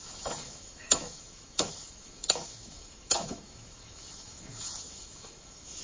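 Machete chopping into cassava plants: a couple of light knocks, then four sharp chops about three-quarters of a second apart.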